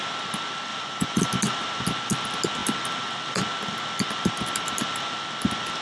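Keystrokes on a computer keyboard: soft, irregular clicks with a sharper one about three seconds in, over a faint steady hiss.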